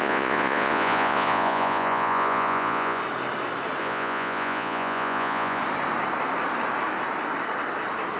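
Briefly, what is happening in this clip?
Articulated city tram running on its street rails as it pulls away.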